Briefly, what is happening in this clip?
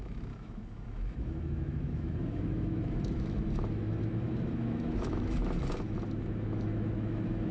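Car engine and road noise heard from inside the cabin.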